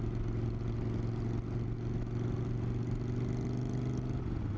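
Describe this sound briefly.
Cruiser motorcycle's twin-cylinder engine pulling away and accelerating, its pitch rising.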